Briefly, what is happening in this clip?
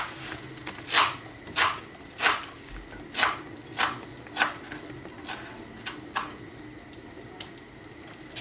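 Metal kitchen utensils and cookware clinking.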